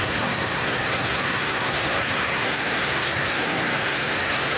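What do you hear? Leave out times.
Steady rush of running water and machinery in a washing tank of shredded plastic flakes, with three short louder sounds spread through it.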